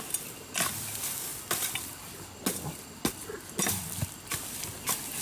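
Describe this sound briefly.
Metal hoe blade chopping into and scraping across dry, tilled soil.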